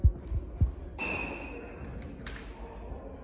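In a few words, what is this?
thump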